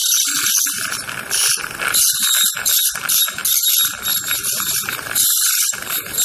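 Ultrasonic dental handpiece with a Perfect Margin tip working along a tooth's prepared margin under water spray: a high hiss with a rattling buzz, in uneven bursts with brief pauses.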